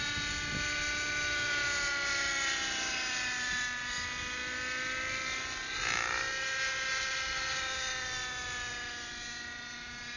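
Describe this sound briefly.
X-Cell 90 RC helicopter in flight, its two-stroke glow engine and rotors giving a steady high-pitched whine. The pitch sags and climbs back several times as it manoeuvres.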